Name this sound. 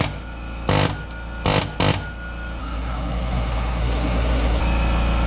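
air hammer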